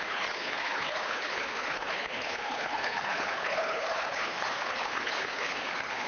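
Audience applause, loud, dense and steady, with a few voices calling out over it.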